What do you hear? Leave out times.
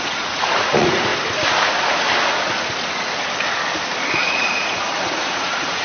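Steady rush of water in a polar bear's pool.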